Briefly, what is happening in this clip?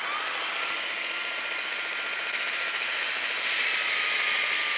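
Porter-Cable handheld belt sander with 60–80 grit paper starting up and running while sanding the coped profile of an MDF baseboard.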